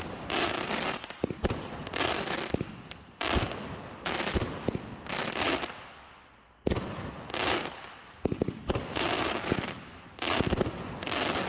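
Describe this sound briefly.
A 100-shot consumer firework cake firing in quick succession.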